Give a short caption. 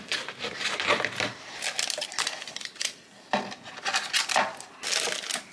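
Packaging crinkling and tearing and utensils clicking as an instant cup udon's lid and sauce sachets are torn open.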